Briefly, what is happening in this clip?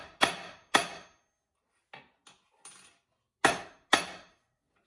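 Small hammer striking a metal cylinder used as a stake.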